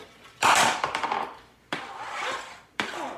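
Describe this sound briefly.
Hockey stick blade and puck scraping and clacking on a plastic shooting pad during stickhandling.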